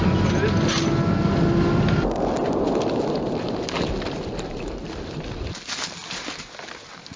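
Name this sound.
vehicle engine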